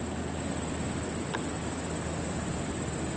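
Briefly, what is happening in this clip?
Steady high-pitched trilling of insects, over the faint low drone of a light plane's engine throttled back on its landing approach. Several sharp clicks are scattered through it.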